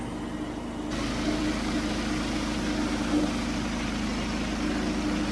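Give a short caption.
Toro Wheel Horse 520H garden tractor's Onan P220 twin-cylinder engine running steadily while the tractor drives and mows.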